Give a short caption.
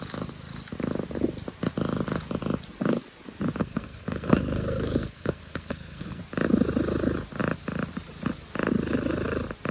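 Calico cat purring close to the microphone.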